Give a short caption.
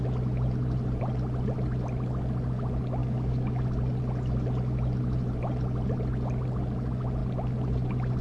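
Aquarium filter and air pump running: a steady low hum with constant fine bubbling and tiny popping ticks of water.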